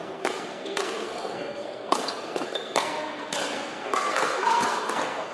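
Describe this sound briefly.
Pickleball paddles striking a hard plastic ball during a rally.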